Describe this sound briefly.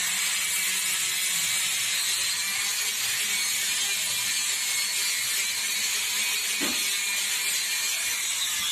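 High-speed rotary tool on a flexible shaft, its small abrasive wheel grinding and smoothing the inside of an aluminium motorcycle crankcase with a steady high whine.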